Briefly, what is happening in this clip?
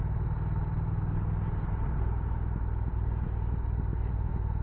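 Triumph Speed Twin's parallel-twin engine running steadily under way, heard from the bike.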